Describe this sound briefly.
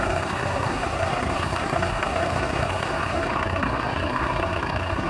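Mercedes-Benz Citaro bus's OM906hLA 6.4-litre inline-six diesel engine idling steadily, heard close at the open engine bay.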